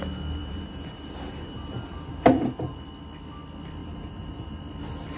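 A steady low hum and a faint high-pitched whine, broken a little before halfway by a single sharp knock, the loudest sound here.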